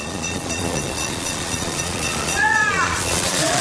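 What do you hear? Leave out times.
Bolt roller coaster cars running along their steel track.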